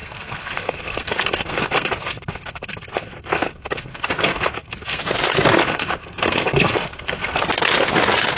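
Irregular knocks, taps and clicks of plastic golf cart body panels and parts being handled and fitted by hand, with a louder run of knocks around the middle and another near the end.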